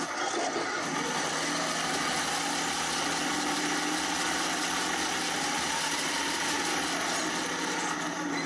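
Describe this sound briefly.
Elmod Fusion sound board playing a KV-2 tank diesel cold-start sound through its loudspeaker and enclosure.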